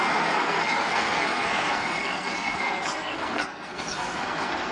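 Concrete mixer truck driving slowly, a steady noisy vehicle sound with a thin high whine through the first half and two short knocks a little after the middle.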